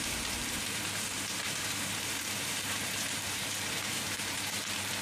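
Vegetables sizzling gently in hot oil in a frying pan as shredded cabbage and sliced bell peppers are tipped in: a faint, even hiss with scattered small crackles. A soft low knock comes just at the start.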